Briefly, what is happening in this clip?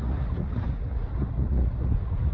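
Wind blowing across the microphone, over waves washing against a small boat's hull at sea: a steady noise, heaviest in the low rumble.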